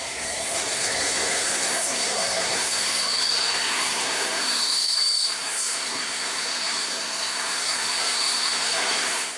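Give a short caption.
CFR Class 65 diesel locomotive approaching with a steady engine drone.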